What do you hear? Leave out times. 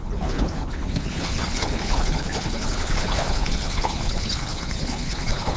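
Water lapping and sloshing against the aluminium hull of a small drifting tinny, with a low rumble underneath and a few light ticks scattered through.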